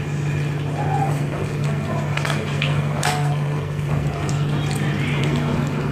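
Kittens eating, with soft wet chewing clicks and smacks scattered through, one sharper click a little past halfway, over a steady low hum.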